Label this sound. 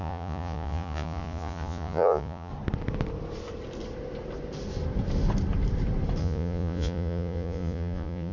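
car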